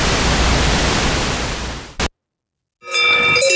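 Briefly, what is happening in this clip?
Cowbells on grazing cattle clanking and ringing, several bell tones sounding together. Three long, drawn-out calls from the animals rise over the bells.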